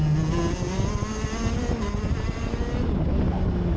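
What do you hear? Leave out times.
TM KZ10B 125 cc two-stroke shifter kart engine heard onboard at race speed, its revs rising and falling through the corners.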